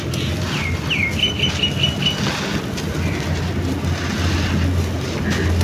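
A dry, grainy sand lump crushed and crumbled by hand, with a soft gritty crackle and grains pouring off. A bird chirps a short run of notes about a second in, over a steady low rumble that grows near the end.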